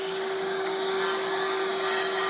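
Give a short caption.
Oscillating cast saw running continuously with a steady, unchanging hum, its blade grinding through a fiberglass arm cast as it is cut off.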